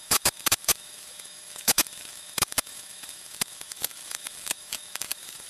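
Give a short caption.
Aerosol spray of WD-40 hissing in several bursts onto the switch and volume-control board of a Pioneer SX-737 receiver to clean the switches and pots.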